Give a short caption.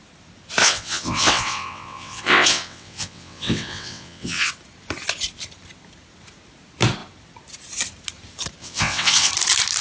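Baseball cards being handled and flicked through, with scattered sharp snaps.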